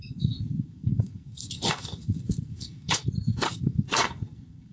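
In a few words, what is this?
dry leaves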